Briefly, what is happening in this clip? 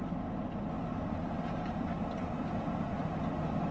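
Steady running noise of a car, heard from inside its cabin.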